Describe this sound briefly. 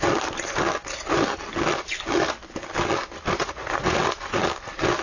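Close-up crunching and chewing of ice coated in matcha milk powder: a rapid run of sharp, brittle crunches as the ice is bitten and ground between the teeth.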